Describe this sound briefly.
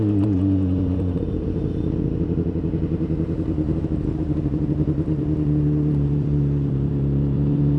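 Kawasaki Ninja H2's supercharged inline-four engine under way.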